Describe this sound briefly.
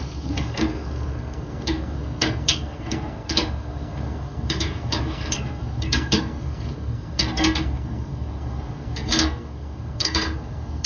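Metal tongs clicking and scraping against a grill grate as corn tortillas are laid down and moved: a dozen or so short sharp clicks scattered through, over a steady low hum.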